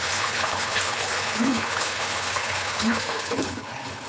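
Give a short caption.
Chicken and bell-pepper sauce bubbling in a wok on a gas burner.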